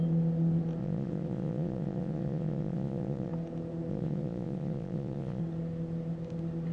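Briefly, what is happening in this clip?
A steady low hum with a stack of even overtones, unchanging in pitch throughout.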